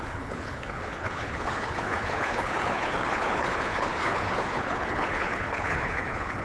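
Audience applauding: a faint, steady patter of many hands clapping that swells through the middle and eases slightly near the end.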